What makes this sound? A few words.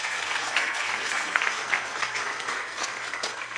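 applause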